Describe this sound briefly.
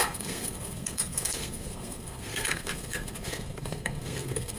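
Thin aluminum cooling fins being handled and slid onto the threaded brass cylinder of a model hot air engine: light metallic clicks and short scrapes at irregular intervals.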